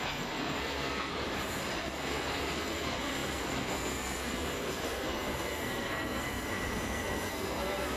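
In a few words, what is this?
train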